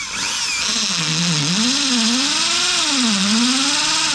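Electric power tool cutting, its motor speed sagging and recovering several times as the blade bites into the material.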